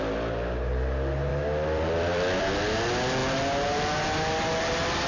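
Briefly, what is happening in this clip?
BMW S55 twin-turbo straight-six in an F80 M3 on Mosselman hybrid turbos, loud under full-throttle dyno pulls.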